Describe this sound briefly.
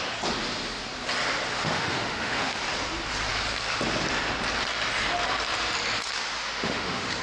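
Ice hockey warmup in a rink: a steady scrape of skates on the ice, broken by frequent irregular sharp cracks and thuds of sticks hitting pucks and pucks hitting the boards and glass.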